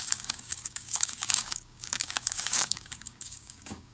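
A trading card pack's wrapper crinkling and tearing as it is ripped open. The noise comes in crackly bursts over the first three seconds, followed by a single light tick near the end.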